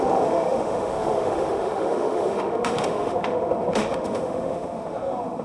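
Skateboard wheels rolling over rough asphalt with a steady rumble, broken by sharp clacks of the board: two a little before the three-second mark and a louder one about four seconds in.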